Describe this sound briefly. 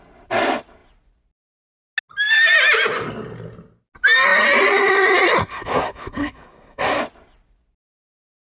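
Three animal sounds in turn. First, hippopotamus calls.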